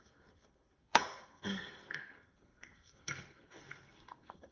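Crab being eaten close to the microphone: a sharp snap of shell about half a second in, then wet chewing and smacking with a few small clicks.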